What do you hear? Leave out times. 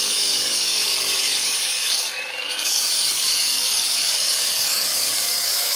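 Handheld power cutter with a disc blade cutting through a concrete lintel.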